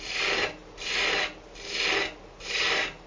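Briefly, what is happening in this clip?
Turning tool cutting basswood spinning on a lathe, with the lathe motor's low hum underneath.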